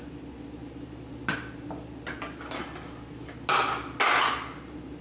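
A metal spoon clinking and tapping against glass bowls as flour is spooned out, a few light knocks and then two louder ones half a second apart.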